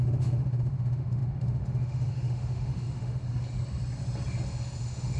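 Steady low engine drone, with a faint high whine joining about one and a half seconds in.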